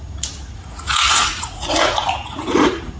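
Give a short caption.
Crunchy fried snack chips being bitten and chewed.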